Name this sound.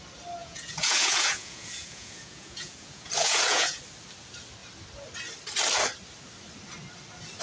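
shovel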